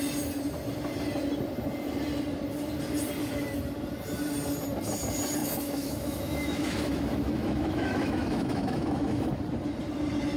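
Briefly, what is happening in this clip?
Double-stack intermodal freight cars rolling past: a steady rumble and clatter of steel wheels on rail, with a continuous low hum and several brief high-pitched wheel squeals.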